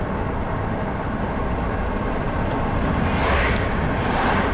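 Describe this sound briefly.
Car driving along, heard from inside: a steady rumble of engine and tyre noise on the road.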